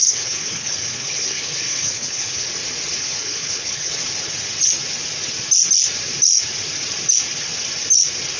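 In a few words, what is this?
songbird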